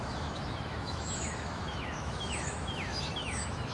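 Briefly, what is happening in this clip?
Steady outdoor background noise with birds chirping.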